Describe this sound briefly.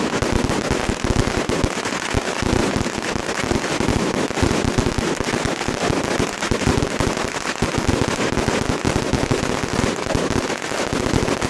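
A continuous barrage of firecrackers: dense, rapid bangs packed so closely that they run together into one steady, unbroken crackle.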